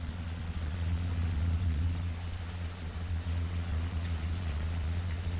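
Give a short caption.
Heavy rain falling steadily on the roof and garden, with water streaming off the roof edge.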